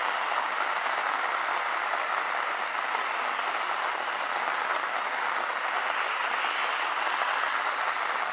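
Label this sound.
rain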